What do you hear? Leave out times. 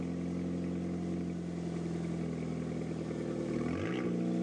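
Fiat 500 petrol engine idling loudly through a broken exhaust.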